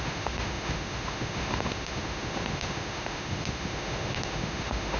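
Wood campfire crackling, with irregular sharp pops from the burning sticks and a quick pair of pops near the end.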